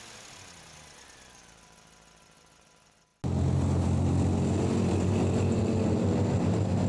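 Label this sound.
truck engine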